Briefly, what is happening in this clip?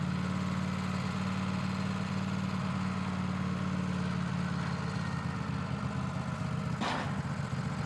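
Woodmizer LT15 Go sawmill.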